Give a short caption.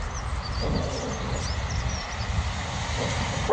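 Cocker spaniel barking at a snowman.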